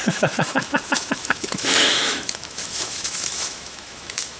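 A burst of laughter: a quick run of about eight short 'ha' pulses, ending in a breathy exhale. A single sharp click follows near the end.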